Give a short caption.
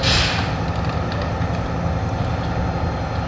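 Diesel engine of a Heil front-loader garbage truck on an ACX chassis running steadily.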